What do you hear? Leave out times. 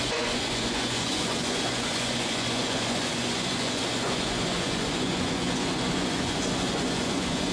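Steady running noise of commercial kitchen machinery, the exhaust hood fans and conveyor pizza ovens, with a constant hum and no change in level.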